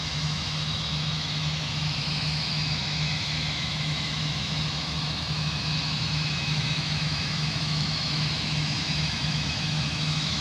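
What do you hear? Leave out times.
Airbus A319's IAE V2500 turbofan engines running at taxi idle: a steady high whine over a low hum, growing slowly louder as the jet taxis closer.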